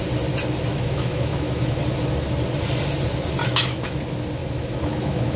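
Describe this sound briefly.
Garlic, chilies and shrimp sizzling in a hot nonstick wok as a reddish sauce is poured in.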